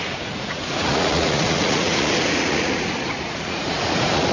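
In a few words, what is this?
waves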